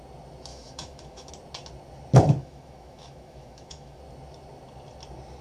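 Light scattered clicks and ticks of hand tools working on a power-supply circuit board, picking away hot glue. About two and a half seconds in comes one louder knock, as a pair of flush cutters is set down on the silicone work mat.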